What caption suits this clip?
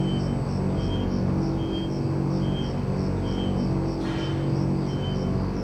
Sound effects > Other mechanisms, engines, machines
Parabolic antenna ambience
recorded at Medicina Radio Observatory with zoom h6